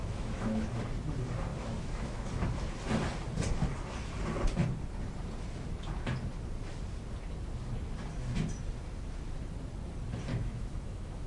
Wachendorf, Bruder-Klaus-Kapelle
05.07.2008, 15:30
im inneren der bruder-klaus-kapelle, besucher, geflüster, stille.
Feldkapelle für den Heiligen Bruder Klaus, gebaut von Peter Zumthor, Hof Scheidtweiler, Mechernich-Wachendorf, eingeweiht am 19. Mai 2007.
5 July 2008, 15:30